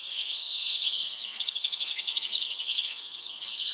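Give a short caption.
Many small birds chirping densely together, with a high, steady insect-like buzz underneath.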